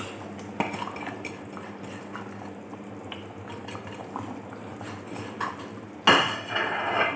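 Light scattered taps and clinks as chopped fresh coriander is sprinkled and tapped off a plate into a steel cooking pot, then about six seconds in a louder ringing clatter of kitchenware lasting about a second.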